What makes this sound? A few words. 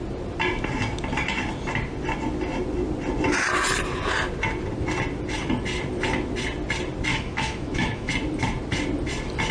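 rod end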